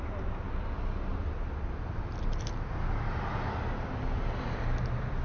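Lamborghini Urus power tailgate unlatching with a sharp click, then rising open over a steady low rumble.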